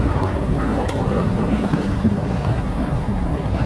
大安森林公園, 大安區, Taipei City - Skates field
Skates field, Many children are learning skates
Zoom H2n MS+XY
Taipei City, Taiwan, 25 July